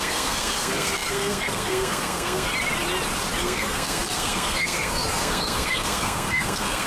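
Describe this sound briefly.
Forest ambience of birds calling: many short, repeated high chirps throughout.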